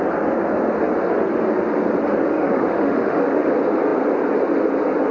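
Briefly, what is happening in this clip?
A pack of Indy Racing League cars' V8 engines running at full speed together, a steady dense engine noise without a break as the field goes through the turns.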